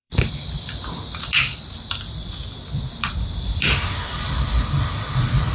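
After half a second of dead silence, a few sharp isolated clicks about a second apart, the loudest near one and a half seconds in, then a faint hiss building near the end as bamboo sparklers catch and start to fizz.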